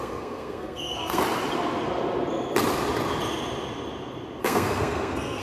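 Badminton rally in a reverberant hall: four sharp racket strikes on the shuttlecock, one every one to two seconds, with short squeaks of shoes on the court between them.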